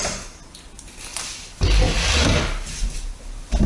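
A printed circuit board being handled and set down on a table: rubbing and scraping noises, loudest about two seconds in, with another short knock near the end.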